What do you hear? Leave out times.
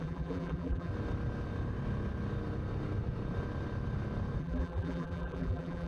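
Yamaha Grizzly ATV engine running steadily at a constant cruising speed, with no change in pitch, under a steady rush of riding wind.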